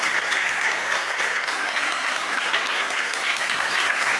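A standing audience applauding: steady, sustained clapping.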